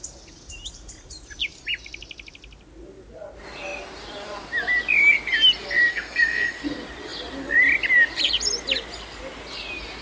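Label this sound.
bird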